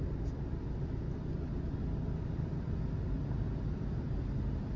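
Steady engine and road noise inside a moving Chevrolet car's cabin: a deep, even rumble with no distinct events.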